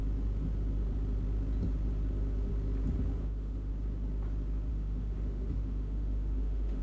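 A steady low hum and rumble, unchanging throughout, with a few faint clicks.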